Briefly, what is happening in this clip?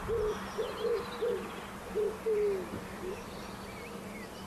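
Eurasian collared doves cooing.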